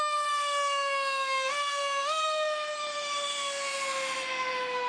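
Fire truck siren being bumped up in pitch again and again, each time quickly rising and then slowly winding back down. A short hiss comes in about three seconds in.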